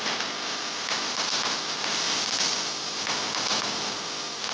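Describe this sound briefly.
Sharp, irregular clicks and taps of small parts being handled in the fingers: a small DC motor, a plastic rocker switch and a plastic tube. A steady hiss lies underneath.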